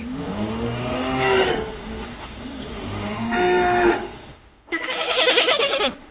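An animal lowing: two long, deep, moo-like calls, each ending in a drop in pitch, then a higher, quavering bleat about four and a half seconds in. A few short knocks follow near the end.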